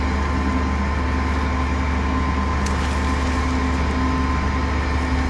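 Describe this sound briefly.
A crane's engine running steadily.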